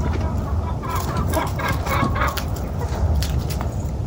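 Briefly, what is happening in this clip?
Several domestic chickens clucking quietly as they forage, with scattered short clicks and rustles.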